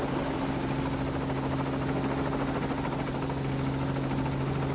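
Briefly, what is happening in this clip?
Helicopter engine and rotor running steadily, heard from inside the cabin: a constant deep hum with a rapid, even beat of the rotor blades.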